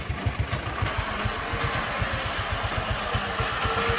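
Hoa Mai small diesel dump truck loaded with sand, its engine running with a fast, even low chugging beat as it drives past.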